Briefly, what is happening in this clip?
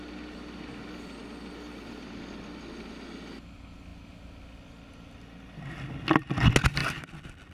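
Bobcat 418 mini excavator's engine running steadily while it digs and dumps dirt, with scattered sharp clanks of the bucket and stones.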